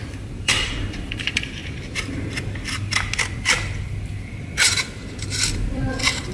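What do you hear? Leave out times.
Small metal clicks, taps and scrapes of rusty steel dagger-scabbard parts being worked by hand, scattered and irregular.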